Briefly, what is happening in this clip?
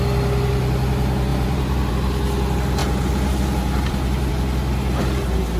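Heavy earthmoving machinery's diesel engine running steadily.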